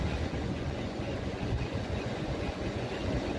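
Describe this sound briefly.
Heavy rain pelting the roof and windshield of a car, heard from inside the cabin as a steady dense patter, with the engine idling underneath.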